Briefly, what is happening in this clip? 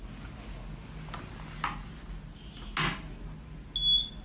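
Key-press beeper of a DDCSV1.1 CNC controller: a quick run of about six short, high beeps on one pitch.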